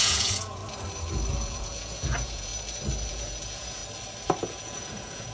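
Tap water pouring into a stainless steel cooking pot in a metal sink. About half a second in the flow is cut back sharply to a thin, much quieter trickle, with a few faint clicks.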